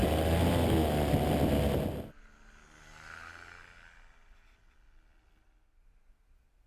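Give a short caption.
Paramotor engine and propeller running loudly, the pitch wavering up and down with the throttle.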